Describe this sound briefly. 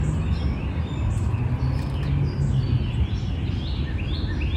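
Birds chirping and calling in the background.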